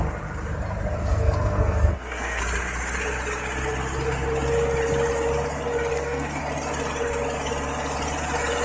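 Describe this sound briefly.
Truck engine running as the truck drives along, heard from inside the cab, with steady road and wind noise.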